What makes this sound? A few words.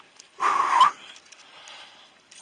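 breathing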